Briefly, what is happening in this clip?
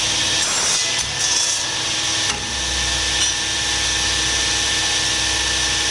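A motor-driven workshop machine running steadily with a constant hum and a low rumble.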